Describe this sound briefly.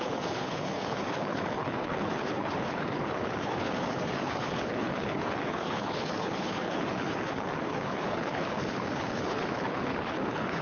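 Loud, steady rushing of wind buffeting the microphone, with the running noise of the moving narrow-gauge train mixed into it.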